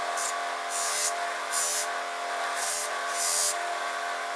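Cloth buffing wheel spinning on its motor with a steady hum, while a metal caliper part is pressed against it. Short hissing bursts of buffing come every half second or so as the part touches the wheel.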